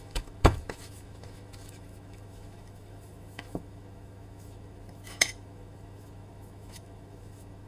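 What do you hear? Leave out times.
Metal spatula scraping and clicking against a ceramic bowl while scooping sweet bean paste.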